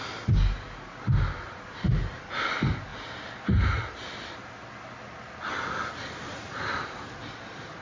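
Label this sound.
thud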